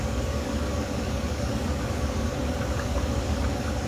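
Steady background hum and hiss with a faint steady tone, and a few faint light clicks about three seconds in.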